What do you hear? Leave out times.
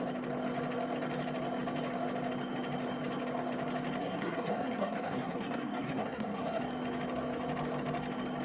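HP 7585B pen plotter drawing rows of dots: a steady mechanical chatter of its motors driving the pen carriage and paper, with a rapid run of small pen-down taps over a constant hum.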